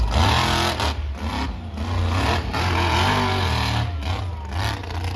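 Monster truck engine revving hard in repeated throttle surges, its pitch rising and falling over a deep steady rumble.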